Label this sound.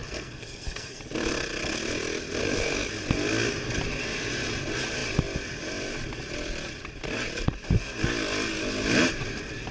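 dirt bike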